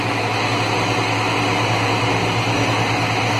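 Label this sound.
3D printer fan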